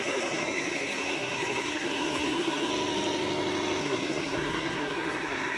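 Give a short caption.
Radio-controlled scale construction models running: a steady engine sound that rises and falls in pitch.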